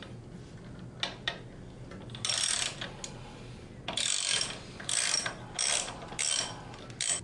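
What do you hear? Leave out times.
Socket ratchet clicking in about six short bursts as it unthreads the center mounting bolt that secures a chipper shredder's blade and impeller.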